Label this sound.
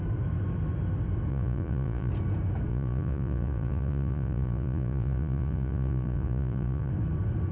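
jet engine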